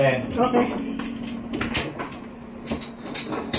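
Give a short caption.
Mahjong tiles clicking and clacking as players draw, discard and push them on the tabletop, over a murmur of voices.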